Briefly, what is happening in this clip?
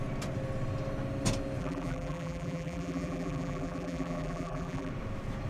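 Tractor engine running steadily, heard from inside the cab as an even drone.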